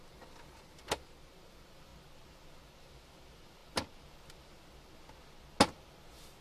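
Sharp plastic clicks from a 2019 Cadillac XTS rear centre armrest as its pull-out cupholder is pushed shut and the armrest is handled. There are three clicks: about a second in, about four seconds in, and the loudest near six seconds.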